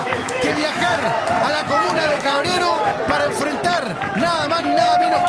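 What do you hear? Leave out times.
Home football supporters in the stands chanting and shouting together, many voices overlapping.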